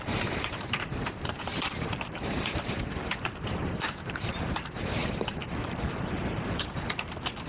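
Computer keyboard typing: faint, irregular key clicks.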